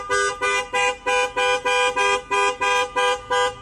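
Car horn honking in short, evenly spaced two-note blasts, about three a second, pressed by a bulldog standing on the driver's seat with its paws on the steering wheel.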